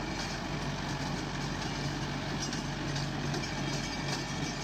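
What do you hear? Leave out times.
Mahindra Novo 755 DI tractor's four-cylinder diesel engine running steadily while it drives a Shaktiman rotavator tilling the field.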